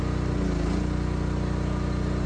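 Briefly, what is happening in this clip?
Small gas engine of a hydraulic log splitter running steadily.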